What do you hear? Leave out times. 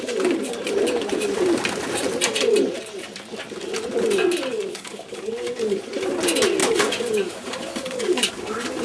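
A flock of Macedonian Donek pigeons cooing together, many overlapping coos without a break, with scattered clicks among them.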